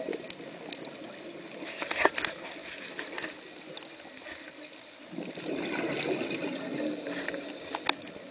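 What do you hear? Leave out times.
A scuba diver's own regulator breathing, heard underwater.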